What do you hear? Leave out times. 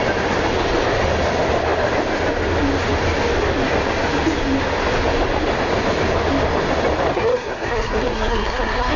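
Freight cars of a long train, covered hoppers and tank cars, rolling steadily past close by: a continuous noise of steel wheels running on the rails.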